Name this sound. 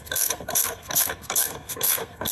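ratchet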